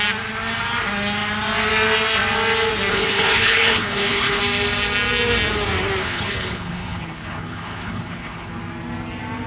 Derby, UK - british motorcycle grand prix 2007 ... 125 practice ...
british motorcycle grand prix 2007 ... 125 practice ... one point stereo mic to minidisk ...
England, United Kingdom, 23 June